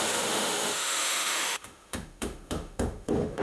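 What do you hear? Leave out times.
Corded hammer drill boring through a timber batten into the mortar joint of a brick wall for a long fixing, the motor running steadily.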